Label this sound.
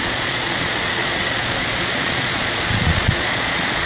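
ambient noise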